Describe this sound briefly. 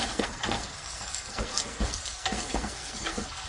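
A spatula stirring and scraping through onions and garlic sautéing in butter and white wine in a ceramic nonstick pan, in short, irregular strokes over a faint sizzle.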